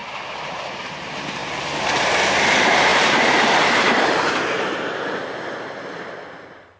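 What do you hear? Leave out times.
A V/Line diesel railcar approaches and passes at speed: engine hum and wheel-on-rail noise build up, are loudest as it goes by.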